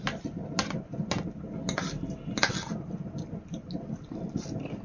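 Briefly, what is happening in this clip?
Fork and spoon clinking and scraping against a dinner plate while eating.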